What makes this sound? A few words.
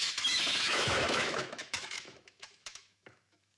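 crash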